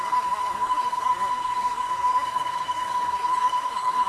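Broadcast line-up test tone on a news agency's feed audio circuit: a single steady 1 kHz sine tone held at constant level over faint hiss.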